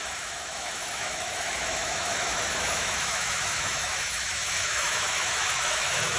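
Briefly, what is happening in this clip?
Swollen waterfall and mountain stream in muddy flood after a cloudburst: a steady, even rush of churning whitewater.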